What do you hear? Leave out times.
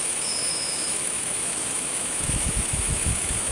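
Insects stridulating in a summer evening field.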